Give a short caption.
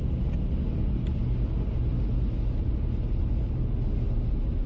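A car being driven at a steady pace: a constant low rumble of engine and road noise that holds evenly throughout.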